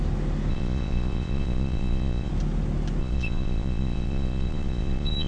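Kobelco SK260LC excavator's diesel engine running steadily at working revs while the machine swings and digs. There is a brief high chirp near the end.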